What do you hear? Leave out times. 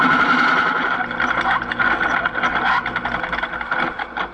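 Drill press boring through hardened steel with a 5/8-inch carbide-tipped masonry bit: a steady high-pitched whine from the bit cutting.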